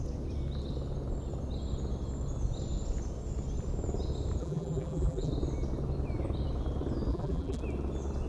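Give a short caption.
Wild songbirds singing, a steady chorus of short chirps and trills.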